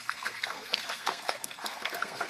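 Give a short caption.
Water splashing and trickling in a dense, irregular run of small splashes.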